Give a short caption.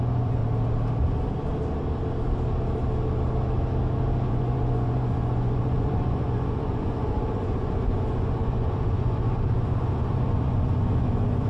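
Mercedes-Benz Citaro C2 G articulated bus driving, heard on board: its diesel engine and automatic gearbox, together with road noise.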